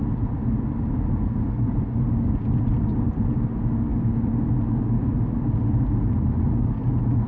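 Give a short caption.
Steady rumble and low drone of a moving car, heard from inside the cabin.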